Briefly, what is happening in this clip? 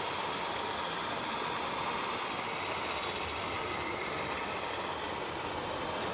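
Radio-controlled scale model trucks running, over a steady background of crowd chatter.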